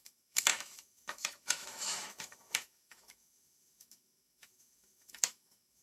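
Handling noise: a run of small clicks and a brief rubbing in the first few seconds, then a few faint ticks and one sharper click about five seconds in.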